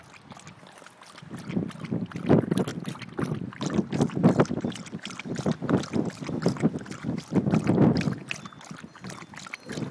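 A dog lapping water with her tongue, a fast, unbroken run of wet laps and splashes that gets louder about one and a half seconds in.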